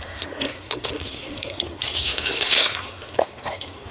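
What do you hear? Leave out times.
Apple-tree leaves and twigs rustling as the branches and fruit are handled, with a few sharp clicks and snaps spread through it.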